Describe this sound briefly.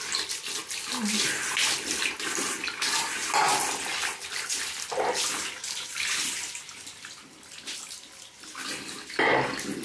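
A bathroom sink tap runs onto a ceramic basin as it is scrubbed with a sponge and rinsed, with a few sharp knocks against the sink.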